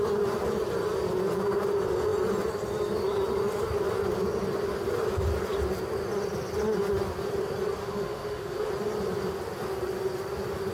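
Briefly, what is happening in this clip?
Honeybees humming steadily at a hive entrance: the colony's drone from inside the box, with bees flying in and out close by.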